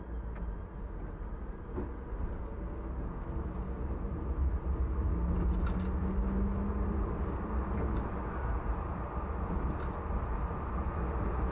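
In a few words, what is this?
tram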